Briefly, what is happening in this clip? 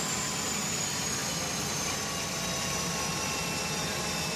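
Mercedes-Benz O345K articulated city bus running, its OM447hLA six-cylinder diesel rumbling steadily through a burst exhaust, with thin whining tones that slide slowly in pitch.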